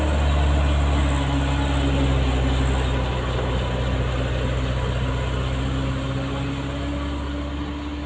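Diesel truck engine running with a steady low drone, slowly fading over the last few seconds.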